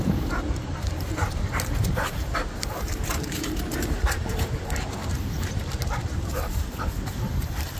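Dog panting with its mouth open while trotting on a leash, in short quick breaths over a steady low rumble.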